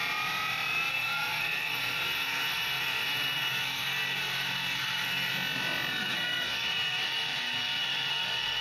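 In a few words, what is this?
CNC spindle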